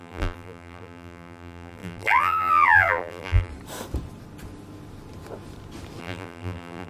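Young puppy giving a single whining cry about two and a half seconds in, rising and then falling in pitch. A few soft knocks of movement come before and after it.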